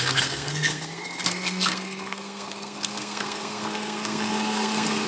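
Electric centrifugal juicer running as it shreds beetroot: a steady motor hum with crunching and clattering over it in the first two seconds. The hum rises in pitch about one and a half seconds in, then runs on level.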